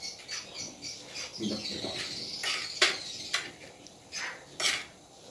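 Metal spoon cutting through a pancake and scraping on a plate: a high squeak about one and a half seconds in, then several sharp clinks and taps.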